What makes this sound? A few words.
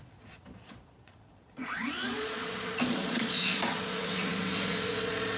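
power tool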